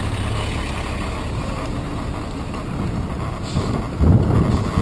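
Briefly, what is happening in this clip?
Busy city street traffic heard from a bicycle in the road: engines of a bus, taxis and cars running close by, with car horns honking.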